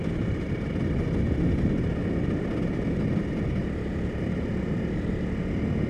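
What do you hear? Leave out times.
Honda CRF250 Rally's single-cylinder four-stroke engine running under way on a dirt track.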